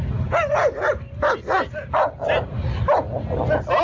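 Police K9 dog barking in a rapid string of short barks through the whole stretch.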